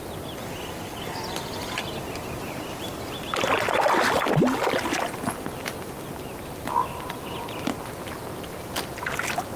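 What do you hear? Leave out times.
Splashing water from a hooked brook trout being played and landed at the lake's edge.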